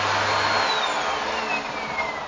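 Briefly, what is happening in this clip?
Quick clicks and rattles of computer parts being handled.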